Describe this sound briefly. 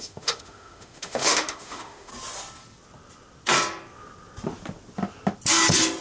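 The metal side panel of a vintage Tektronix 545 oscilloscope being unfastened and taken off. A screwdriver clicks on its half-turn fasteners.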